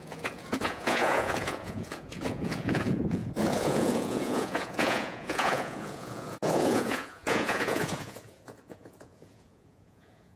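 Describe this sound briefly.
Skateboard on concrete and asphalt: wheels rolling, with the board's tail popping and the board and trucks clacking down again and again as tricks are landed.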